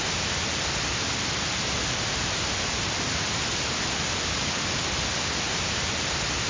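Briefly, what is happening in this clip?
Pink noise test signal, a steady even hiss, played as the measurement signal for a speaker frequency-response analysis.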